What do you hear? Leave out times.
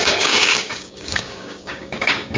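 A paper stencil packet being torn open and handled: irregular rustling and ripping of the packaging, in short spells with brief pauses.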